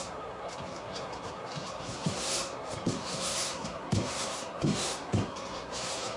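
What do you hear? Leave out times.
Hands smoothing a large stencil sheet flat against fabric on a table: soft rubbing and rustling, with a few light thumps as it is pressed down.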